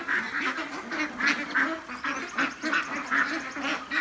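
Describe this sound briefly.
A flock of 40-day-old ducks quacking and chattering continuously as they feed, with many small clicks mixed in.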